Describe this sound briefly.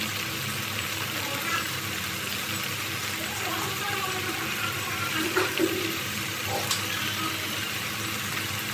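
Sweet fruit dessert simmering in syrup in a clay pot, a steady low bubbling.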